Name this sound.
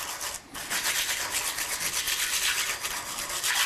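swizzle stick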